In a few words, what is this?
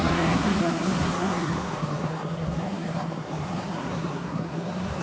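race car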